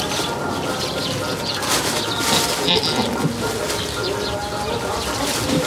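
Goat doe in labour giving one short, sharp bleat about three seconds in, over a faint outdoor background.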